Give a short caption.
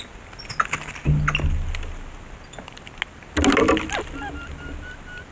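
Capuchin monkeys moving in dry leaf litter.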